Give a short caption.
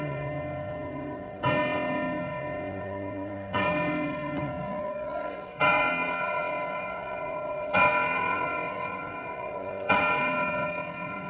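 Vedette French chiming clocks' gong rods striking the hour.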